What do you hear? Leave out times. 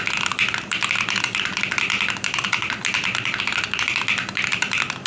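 Fast, continuous typing on a Neo70 mechanical keyboard with Salmon Reborn switches and a PE foam mod.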